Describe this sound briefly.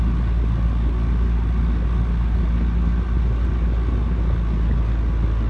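A boat's motor running steadily.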